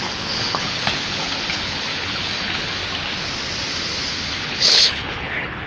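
Steady rush of water running and trickling over ice, apparently from a burst pipe, with a short louder burst of noise about five seconds in.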